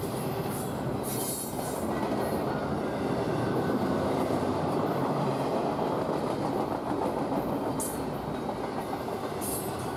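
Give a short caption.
Double-stack container well cars of a freight train rolling past: a steady loud rumble and clatter of steel wheels on the rail, with brief high squeals now and then.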